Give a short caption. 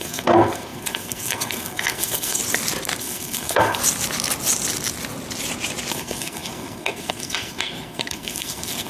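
Handling noise from taking apart a plastic steering-column wiper switch with a screwdriver: scattered sharp clicks and taps of plastic parts and the tool against a wooden tabletop, with rustling in between.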